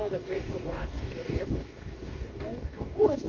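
A boat running across open lake water, with a low rumble and wind buffeting the microphone. Faint voices talk underneath.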